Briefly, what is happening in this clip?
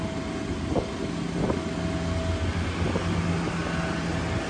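Steady low engine rumble with a thin steady whine above it and a hiss of wind noise.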